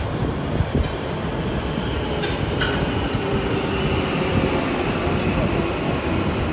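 Marmaray electric commuter train pulling into an underground station: a steady rumble of wheels on rail under a faint motor whine, with a few sharp clicks and brief squeals about a half, two and a half and three and a half seconds in.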